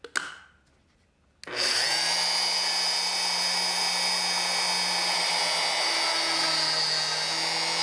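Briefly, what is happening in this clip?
Electric drill boring mounting holes in an MDF waste board.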